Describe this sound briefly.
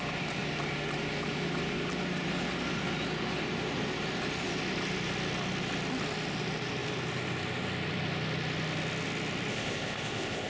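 Hoofbeats of a Mangalarga Marchador horse on a paved surface in marcha batida, the breed's four-beat gait with the diagonal pairs emphasised, as light repeated clops over a steady low background hum.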